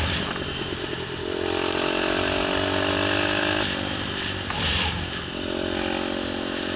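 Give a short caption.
Engine of a small vehicle riding along a rough woodland road, its pitch climbing and dropping again and again as the throttle opens and the gears change, with rattling and road noise underneath.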